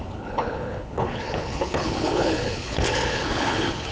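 A few light clicks and knocks of a bicycle rear wheel being fitted into the frame, its cassette and hub meeting the chain, derailleur and dropouts, with the sharpest click about three seconds in.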